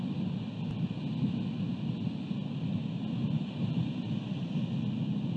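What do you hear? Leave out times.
Wind buffeting an outdoor nest camera's microphone: a loud, unbroken rumble with a steady hiss above it.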